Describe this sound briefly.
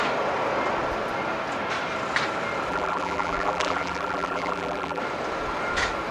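Rolls-Royce Trent XWB jet engines of a JAL Airbus A350-900 running as the airliner rolls along the runway: a steady rush with a faint steady whine. A few short sharp clicks come through it, about five in all.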